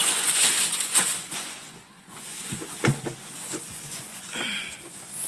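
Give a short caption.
Crumpled packing paper rustling and crinkling as hands dig a subwoofer recone kit out of a box.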